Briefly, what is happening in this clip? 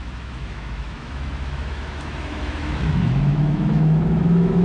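Town street traffic with cars passing one after another.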